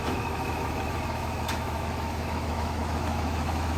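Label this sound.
truck engine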